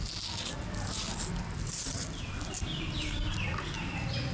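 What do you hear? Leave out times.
A knife scraping, cutting and tapping intermittently while whole fish are cleaned and skinned.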